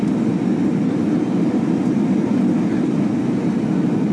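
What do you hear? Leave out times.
Steady low rumble of engine and airflow noise heard inside the passenger cabin of an Airbus airliner, unchanging throughout.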